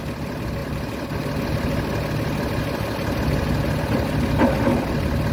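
Diesel engines of an excavator and a bulldozer running steadily as they work, heard as a low, even drone.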